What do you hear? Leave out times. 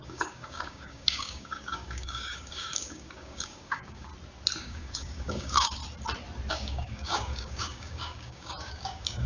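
Close-up chewing and mouth sounds of a person eating crispy smashed fried chicken and rice by hand, with small wet clicks and crunches throughout.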